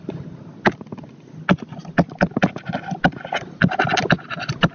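Stylus tip tapping and clicking against a tablet screen while handwriting: about a dozen sharp, irregular clicks.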